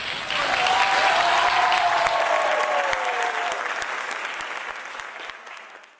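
Audience applauding, with a drawn-out voice calling out over it that falls in pitch. The applause fades away toward the end.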